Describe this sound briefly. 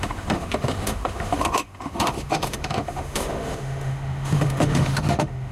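Inside the cabin of a Snyder ST600-C three-wheeler: a steady low hum that shifts pitch a few times, broken by about half a dozen sharp clicks and knocks as the ashtray and other interior fittings are handled.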